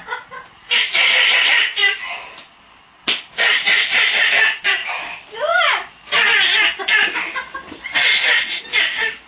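A young child laughing in breathy bursts of quick pulses, with a short rising-and-falling squeal about five seconds in.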